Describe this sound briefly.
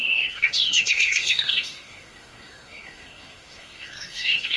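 Songbirds singing.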